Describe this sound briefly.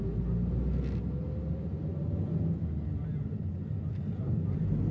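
Minivan engine and road noise while driving: a steady low rumble.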